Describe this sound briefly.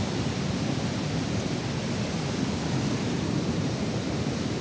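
Steady rushing of a flood-swollen river, an even noise with no breaks.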